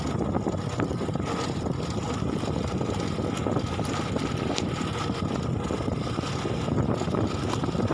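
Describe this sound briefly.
Motorcycle running steadily along a dirt trail, its engine mixed with heavy wind noise on the microphone.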